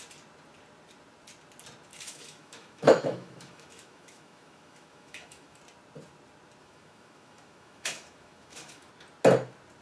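Small clicks and handling noises of pliers and solid copper wire as the black wire is bent into a hook and fitted under an outlet's terminal screw, with two louder short knocks, about two and a half seconds in and near the end.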